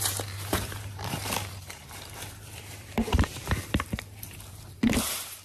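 Plastic carrier bags and paper takeaway boxes rustling and crinkling as food is unpacked. About three seconds in comes a cluster of heavy knocks and bumps from the phone being handled, with another bump near the end.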